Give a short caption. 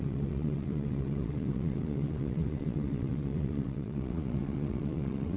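Steady, low cabin drone of a Boeing 777-300ER in cruise, airflow and engine noise heard from inside the economy cabin.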